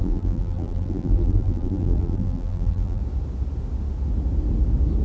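Steady low rumble of a car driving on the road: road, engine and wind noise.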